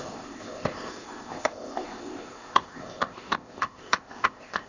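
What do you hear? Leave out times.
Knife chopping on a wooden cutting board: a couple of scattered knocks.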